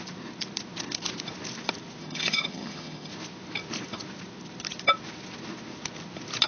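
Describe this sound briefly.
Ground-beef mixture being scooped and rolled into meatballs by hand, with a few light clicks of a metal scoop against a glass mixing bowl.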